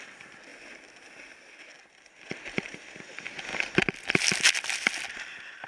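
Snowboard scraping and chattering over packed snow, then a run of loud scrapes and knocks from about two and a half to five seconds in as the rider falls back and slides through the snow on his backside.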